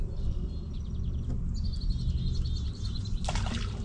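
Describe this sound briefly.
Small songbirds singing.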